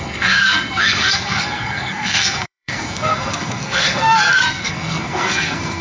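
Domestic poultry in a pen calling, short calls coming in bouts every second or so. The sound cuts out for a split second just before halfway.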